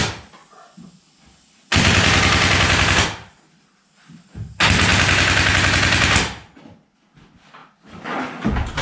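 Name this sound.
staple gun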